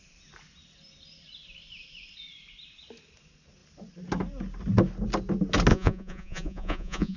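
Birds chirping, then about four seconds in a small boat's motor starts a steady low hum, with a run of sharp knocks and clatter against the boat.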